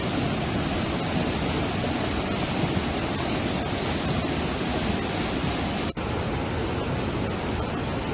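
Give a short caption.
Floodwater in a swollen river rushing and churning over rocks and spilling over a weir: a loud, steady rush of water.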